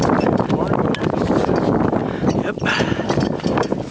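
Wind buffeting the camera microphone: an irregular, gusting rumble with crackles, and people's voices, including a short "yep" near the end.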